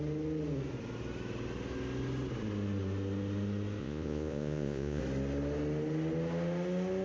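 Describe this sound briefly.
Infiniti G37's 3.7-litre V6 with catless exhaust making a full-throttle chassis-dyno pull.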